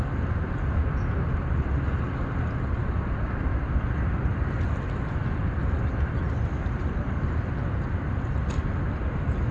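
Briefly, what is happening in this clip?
Steady low rumble of outdoor background noise.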